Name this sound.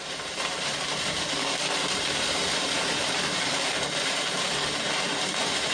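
sparkler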